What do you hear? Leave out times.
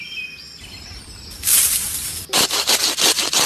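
Small scissors snipping through the base of dense green seedlings in quick bursts of crisp cuts, with short pauses between the bursts. Birds chirp faintly in the background.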